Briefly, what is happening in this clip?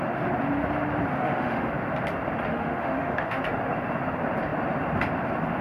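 A steady rushing background noise, with faint scattered clicks and crinkles of plastic packaging being cut open.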